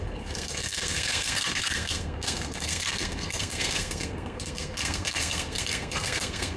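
Foil wrapper of a baseball card pack crinkling and tearing as it is pulled open by hand, in a string of irregular crackles.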